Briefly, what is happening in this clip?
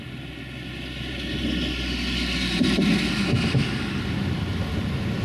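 Road traffic passing on the concrete bridge overhead: a rising and falling rush, with three sharp double thumps as a vehicle's front and rear axles cross the bridge's joints.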